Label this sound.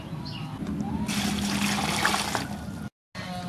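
bird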